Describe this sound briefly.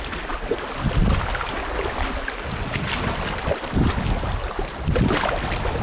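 Shallow river water rushing and rippling around a canoe running a riffle, with the splash of paddle strokes and irregular low gusts of wind buffeting the microphone.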